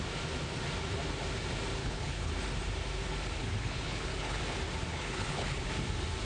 Gare Sncf Rez De Chausse, Rue de Bercy Galerie Diderot, Paris, France - SUBWAY : Gare de Lyon station
France métropolitaine, France, 19 June 2020, 08:30